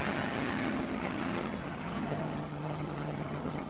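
A 4WD ute's engine revving hard under load as it climbs a steep, loose dirt hill; the engine note dips and then climbs again about halfway through.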